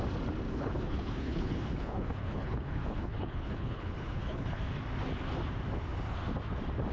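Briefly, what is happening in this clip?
Honda Super Cub C125's single-cylinder four-stroke engine running while riding, with steady wind noise on the microphone.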